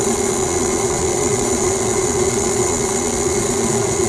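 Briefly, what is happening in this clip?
Electric tilt-head stand mixer running steadily at a constant speed with a steady motor hum and whine, beating coconut oil and coconut sugar together in its steel bowl.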